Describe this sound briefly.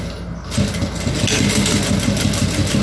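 Jack industrial straight-stitch sewing machine. A few clicks come first.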